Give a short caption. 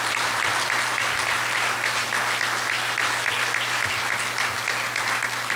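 Audience applauding.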